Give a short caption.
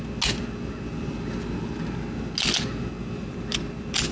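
Metallic clicks and clacks from handling a Taurus 1911 .45 pistol and its 10-round extended magazine: a round pressed into the magazine.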